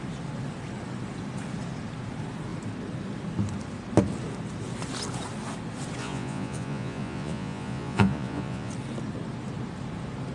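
Steady low room hum with faint rustling and two sharp knocks about four seconds apart, from a person moving about a leather armchair beside a stand-mounted microphone and settling into it.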